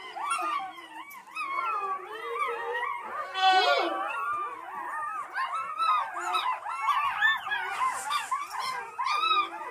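A litter of newborn half-Akbash, Great Pyrenees and Anatolian shepherd cross puppies whimpering and crying together, many thin, wavering cries overlapping without a break.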